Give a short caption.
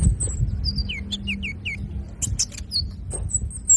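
Caged sunbird (konin) singing in quick, high-pitched chirps and short twittering runs.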